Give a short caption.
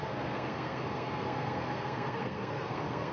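A 2009 Massey Ferguson 6485 tractor's six-cylinder diesel engine idling steadily, with no revving.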